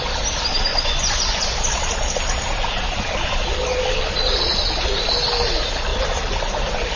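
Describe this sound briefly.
Shallow forest stream rushing steadily over rocks, with a few short bursts of birdsong over the water several times.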